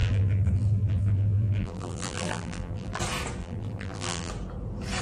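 Soft clicks of typing on a tablet keyboard over a steady low hum, which stops about two seconds in. Then a cup noodle's plastic seasoning sachet and packaging crinkle in several short bursts as they are handled.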